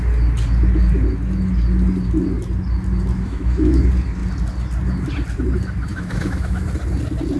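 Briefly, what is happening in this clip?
Domestic white pigeons cooing now and then over a steady low rumble.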